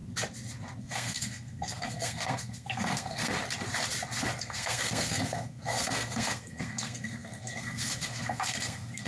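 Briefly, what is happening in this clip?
A dog eating a soft meal of chicken, rice and beans from a plastic tub.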